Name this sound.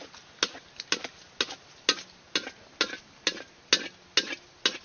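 wok stirring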